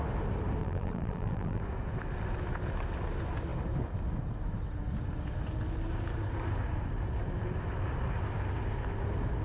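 Wind buffeting an action camera's microphone during an e-bike ride on asphalt, a steady low rumble with a faint whine that dips and rises in pitch. It cuts off suddenly near the end.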